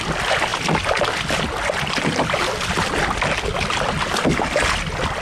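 Double-bladed kayak paddle stroking hard through choppy seawater, each blade dip and pull splashing irregularly, with water washing along the kayak hull.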